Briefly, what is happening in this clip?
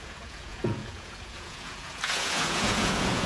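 Traditional wooden water wheel dumping its load.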